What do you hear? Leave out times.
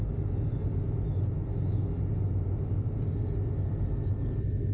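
Steady low rumble inside a ropeway gondola cabin as it runs along the cable.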